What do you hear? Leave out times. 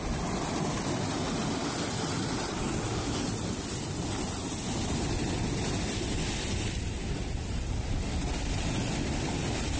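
Choppy, wind-driven lake waves sloshing and splashing against a rocky shore, with wind gusting over the microphone.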